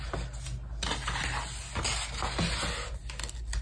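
Pages of a thick paper coloring book being turned and handled: faint paper rustling with a few soft, scattered clicks and taps, more of them in the second half.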